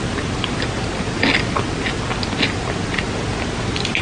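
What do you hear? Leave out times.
A person biting and chewing a chocolate-coated peanut-butter puffed-rice bar with peanuts: irregular small crisp crunches and wet mouth clicks, a few louder crunches scattered through.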